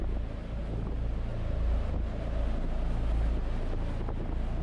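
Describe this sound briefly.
Strong storm wind buffeting the microphone on a ship's open deck. It cuts in suddenly and runs as a loud, gusting low rumble under a rushing hiss of wind and rough sea.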